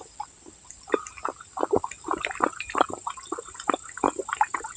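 A black leopard lapping water from a metal bowl: quick, wet laps, several a second, soft at first and coming steadily from about half a second in.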